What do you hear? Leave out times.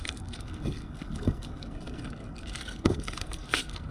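Cats eating from metal bowls up close.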